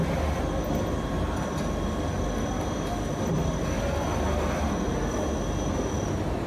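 Four-colour servo-driven pad printing machine running: a steady mechanical hum and hiss with a thin high whine through most of it and a few light clicks.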